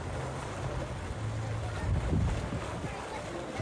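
Outdoor pool ambience: a steady rush of wind on the microphone and running water, with indistinct voices of people around. A few louder low bumps come about two seconds in.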